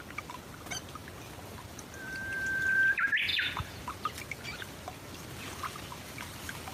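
Brown-eared bulbul calling once about two seconds in: a held even whistle of about a second that breaks into a quick rising note at the end. Faint scattered chirps come before and after it.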